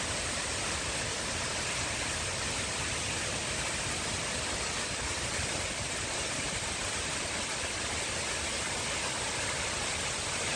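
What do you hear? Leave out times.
A large waterfall rushing loudly and steadily, heavy water pouring hard onto the rocks below with a deep rumble under the hiss.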